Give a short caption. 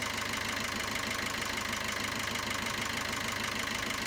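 Maruti Suzuki Swift's 1.3 DDiS four-cylinder common-rail diesel engine starting and settling into a steady idle.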